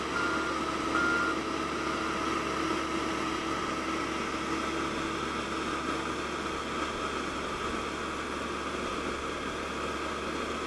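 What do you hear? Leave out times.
Komatsu PC130-8 excavator's diesel engine running steadily at close range.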